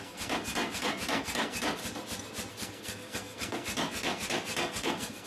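Power hammer striking a handled top tool held on a glowing block of hot steel: two runs of heavy blows, about four a second, each lasting about a second and a half, with lighter blows going on between them.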